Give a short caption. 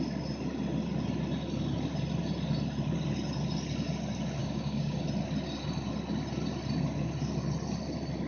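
Fire truck diesel engine running steadily at the scene, driving the pump that feeds the charged hose lines.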